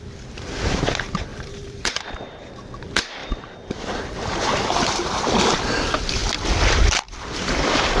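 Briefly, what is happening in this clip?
Wind gusting over the microphone, swelling and fading in waves, with a few sharp clicks or knocks along the way.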